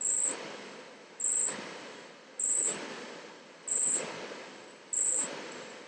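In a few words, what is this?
insect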